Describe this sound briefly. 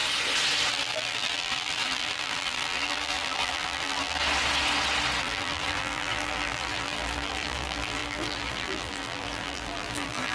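Sliced shallots, tossed in leftover chicken marinade, deep-frying in a wok of hot oil.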